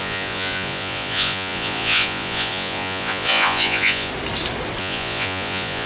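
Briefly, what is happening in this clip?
Metal ladle clinking against a ceramic bowl and steel pot as soup is ladled out, with broth dripping and splashing between scoops.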